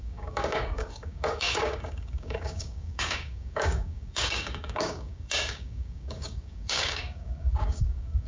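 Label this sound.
toy grill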